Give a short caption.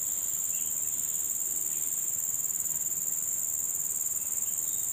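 Steady, high-pitched drone of insects in chorus, unbroken throughout, with a few faint short chirps now and then.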